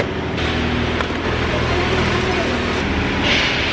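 A car engine idling close by: a steady low drone with a hum of even low tones. A short plastic rustle comes near the end as groceries are handled.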